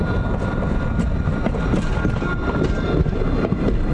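Alstom Citadis 302 tram running past at close range: steel wheels rumbling on the rails with a steady high whine, and a few sharp clicks from the wheels on the track.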